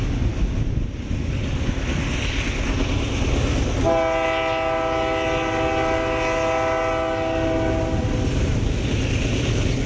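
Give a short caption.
Union Pacific diesel freight locomotives approach with their engines rumbling and sound their multi-note horn in the long, long, short, long pattern of a grade-crossing signal.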